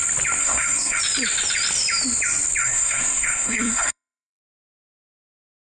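Forest birds: one calls in a steady series of short repeated notes, about three a second, while another gives a few short whistled glides near the middle. A steady high-pitched insect drone runs underneath. The sound cuts off abruptly about three and a half seconds in and leaves dead silence.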